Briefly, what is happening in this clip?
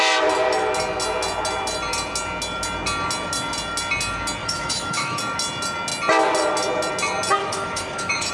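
Air horn on a Coaster commuter train's cab car, sounding a series of chord blasts as the train approaches.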